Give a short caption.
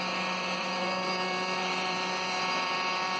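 Router on a Maslow CNC running steadily while its bit cuts through plywood: a steady whine with several tones.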